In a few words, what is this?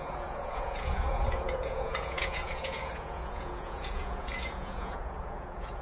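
spray can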